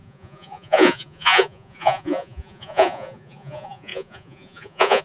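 Close-up crunching and chewing of crispy deep-fried pork skin (crispy pata), in short, irregular crackles several times over.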